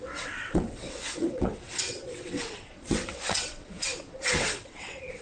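Silicone spatula stirring and scraping a thick, crumbly gur papdi mixture around a nonstick kadai, in irregular strokes with several louder scrapes.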